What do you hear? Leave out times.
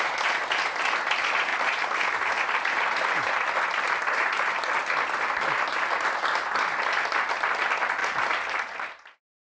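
Audience applauding steadily, a dense patter of many hands clapping.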